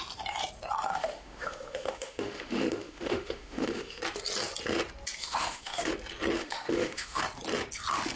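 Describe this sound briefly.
Hard crushed ice being bitten and chewed in a rapid run of crisp crunches, with ice chunks clinking in a plastic cup as a hand picks through them.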